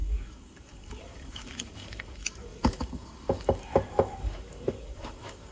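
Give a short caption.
Plastic spatula working pancakes on an electric griddle: scattered light clicks, taps and scrapes as it slides under and flips them.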